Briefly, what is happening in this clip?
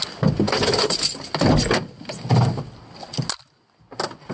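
Handling noise from a handheld camera being moved around inside a van's cab: a run of irregular clicks, knocks and rustles.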